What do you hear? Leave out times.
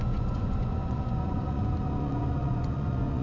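Aerostar 700's twin piston engines and propellers droning steadily, heard from inside the cabin, with their tones slowly falling in pitch as they wind down.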